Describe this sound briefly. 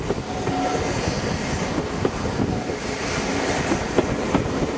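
Steam-hauled passenger train running, heard from an open carriage window, with wheels clicking over the rail joints.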